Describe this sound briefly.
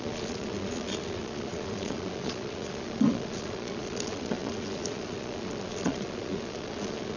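Silicone spatula stirring and turning cooked rice and chicken in a stainless-steel Instant Pot inner pot: soft squishing scrapes with a few knocks of the spatula against the pot.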